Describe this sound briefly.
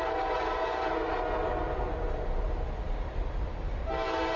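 Diesel freight locomotive's multi-note air horn sounding long blasts for a grade crossing as the train approaches.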